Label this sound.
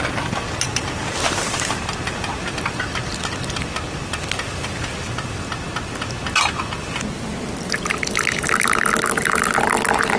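pouring liquid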